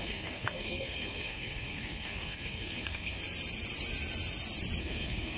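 Steady high-pitched hiss with two faint ticks.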